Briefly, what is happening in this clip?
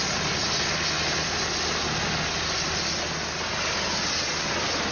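MH-60S Seahawk helicopter's twin turboshaft engines and rotor running steadily, with a thin high whine over the dense noise.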